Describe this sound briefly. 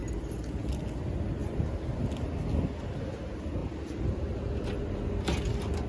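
A bunch of keys jangling in the hand while walking, over a steady low rumble.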